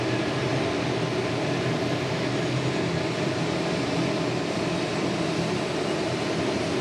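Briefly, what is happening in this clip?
Bombardier CRJ-200's rear-mounted GE CF34 turbofan engines idling steadily while the jet stands still, a high whine over a broad jet rush.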